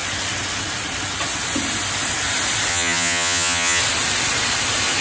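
Marinated beef rib strips sizzling on a hot, unoiled cast-iron pan: a steady hiss that grows a little louder about one and a half seconds in, as more strips are laid on.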